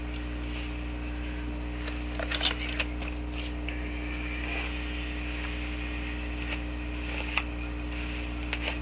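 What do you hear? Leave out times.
Wet hair being gathered and brushed up into a high ponytail with a paddle brush: soft rustles and a few clicks from the hair and brush.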